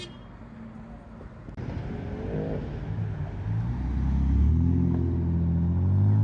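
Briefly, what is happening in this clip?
Ford Mustang engines pulling away one after another, the revs climbing as they accelerate.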